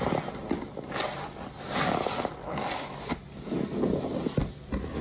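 Perforated car wash sponges soaked in laundry-detergent foam, squeezed and kneaded by gloved hands: wet squelching and crackling of suds in irregular surges, with a couple of sharp pops.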